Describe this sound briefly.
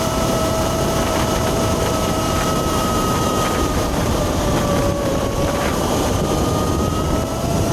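Motorcycle engine running at freeway speed, with wind rushing over the microphone.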